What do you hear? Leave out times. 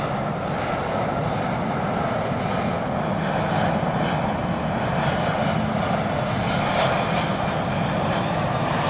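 Jet engines of a Boeing 757-200 airliner, a steady drone as the plane passes at low altitude.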